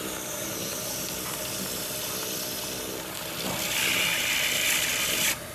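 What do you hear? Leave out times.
Pottery wheel running with a steady hum while the clay on it is worked, giving long hissing rubs that start and stop sharply.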